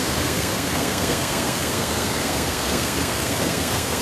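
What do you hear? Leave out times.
Waterfall pouring into a rock pool.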